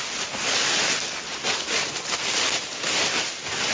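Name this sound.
leaves rustling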